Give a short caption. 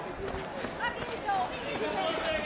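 Spectators' voices calling out along a race course, not close to the microphone, over the running footfalls and jostling of a runner carrying the phone.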